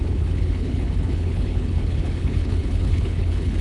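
Steady low rumble of road and engine noise inside a moving car's cabin, driving on a rain-wet road.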